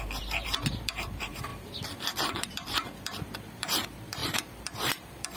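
Rusty flat steel blade worked by hand against a motorcycle front-fork part, scraping metal on metal in quick, irregular strokes.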